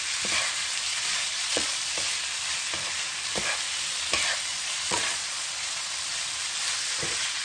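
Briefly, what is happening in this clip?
Squid and vegetables stir-frying in a hot pan: a steady sizzle, with a utensil scraping and knocking against the pan about a dozen times as it is stirred. The pan is dry, with no liquid pooling.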